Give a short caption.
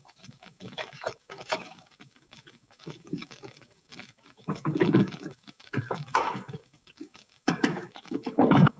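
Kitchen handling sounds: scattered light clicks and rustles of containers and packaging being handled, with a few soft thuds.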